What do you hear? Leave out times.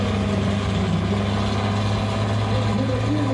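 Diesel engine of a tractor-pulling tractor running steadily at a standstill, throwing thick black smoke.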